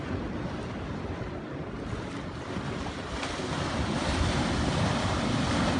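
Sea surf washing against a rocky shore, swelling louder about halfway through as a wave breaks and foams along the rocks, with some wind on the microphone.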